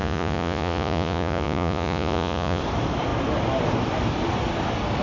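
Steady outdoor background noise with faint talk from people walking around nearby.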